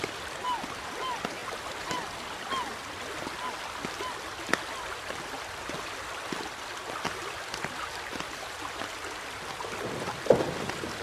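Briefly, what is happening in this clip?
Wooden boat creaking and knocking, with irregular wooden knocks and steps on planks as people board, over a faint steady hiss of water.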